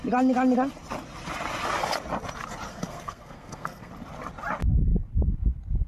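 A short shout, then rustling and scuffing of a bag being grabbed and feet moving over dry grass. About five seconds in, the sound changes abruptly to irregular low thumps.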